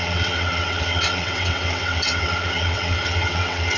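A steady low hum with a few faint clicks and ticks.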